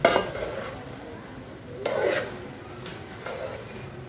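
A metal spoon knocking and scraping against an aluminium pot while sliced okra and onion are stirred with a little water, in about five separate strokes, the loudest one just after the start.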